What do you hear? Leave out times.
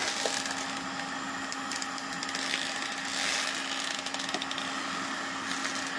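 Electric heat gun running steadily.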